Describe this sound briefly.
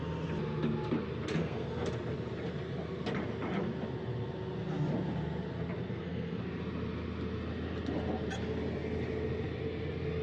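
Hitachi EX200 excavator's diesel engine running under hydraulic load, with repeated metallic clanks and knocks from the steel track. The track has been thrown off the undercarriage and is being worked back on.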